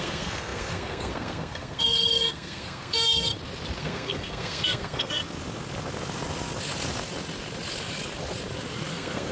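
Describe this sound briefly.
Steady road and wind noise from a vehicle driving along a road.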